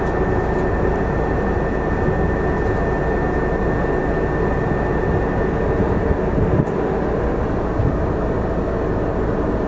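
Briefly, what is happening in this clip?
Steady, unbroken drone of a vehicle's engine and air conditioning running, with faint indistinct voices under it.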